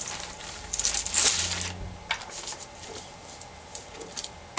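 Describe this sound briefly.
A hand rummaging through a clear plastic bag of small seashells.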